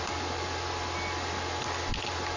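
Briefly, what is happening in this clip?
Computer keyboard keys and mouse clicks.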